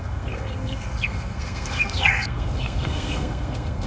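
Chickens clucking softly, with a scatter of short chirps that fall in pitch, over a steady low rumble.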